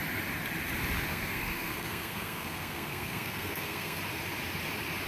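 Steady rushing of a mountain stream spilling over a small waterfall. Near the end, louder irregular low bumps take over.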